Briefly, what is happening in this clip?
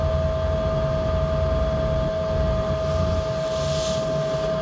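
Pilot boat's engines running at speed, a steady drone with a constant high whine over it, and the wake water rushing alongside the hull.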